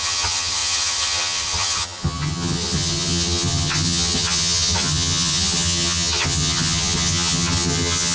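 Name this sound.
knife chopping, frying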